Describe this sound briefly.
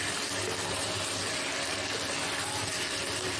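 Chilli chicken sauce sizzling and bubbling in a hot non-stick wok as a spatula stirs it, with light scraping and clicks of the spatula against the pan.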